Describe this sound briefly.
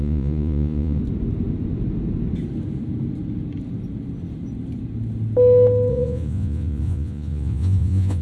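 Cabin noise inside a Boeing 737-500: a steady low rumble, with low hums that slowly fall in pitch.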